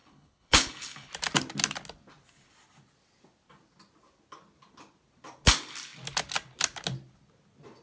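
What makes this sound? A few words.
rifle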